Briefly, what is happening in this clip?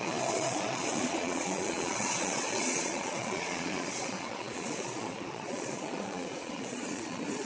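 Engines of a twin-turboprop airliner taxiing close by: a steady drone and hiss.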